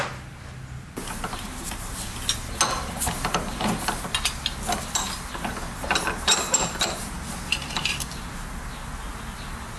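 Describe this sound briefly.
Irregular clinks and taps of a wrench on a vintage Ford tractor's hydraulic hose fittings.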